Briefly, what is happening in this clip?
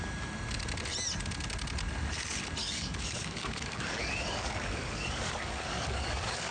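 Electric motors of radio-controlled drift cars whining, rising and falling in pitch as they speed up and slow down.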